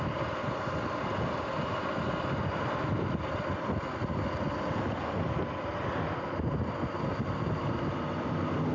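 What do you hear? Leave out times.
Sur-Ron X electric dirt bike under way on pavement, its motor and chain drivetrain giving a steady whine over a low rumble. The owner puts a grinding, clicking noise from this bike down to failing front hub and jackshaft bearings.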